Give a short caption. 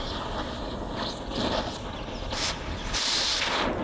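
Oxy-acetylene cutting torch hissing as it heats and cuts into an aluminum rifle receiver.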